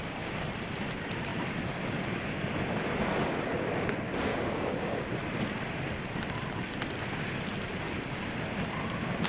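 Steady rush of wind over the microphone of a hang glider in flight, from the airflow of the glider's airspeed.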